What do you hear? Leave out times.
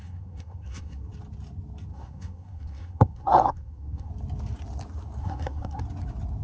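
Hand tools and metal parts clinking and scraping during work under a car, over a steady low hum.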